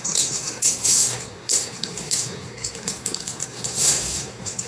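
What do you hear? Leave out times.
Abacus beads flicked with the fingers in quick, irregular clicks while an addition sum is worked, with a pen scratching on paper now and then.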